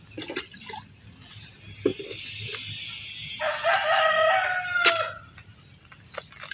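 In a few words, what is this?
rooster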